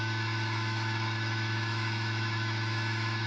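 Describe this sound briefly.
Hot air rework station blowing steadily onto a surface-mount tuner IC to melt its solder for removal: a steady low hum with an even rush of air.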